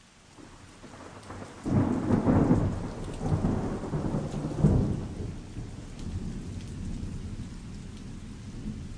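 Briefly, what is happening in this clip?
Thunderstorm.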